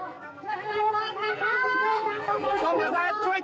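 Speech only: several voices talking over one another in a crowd.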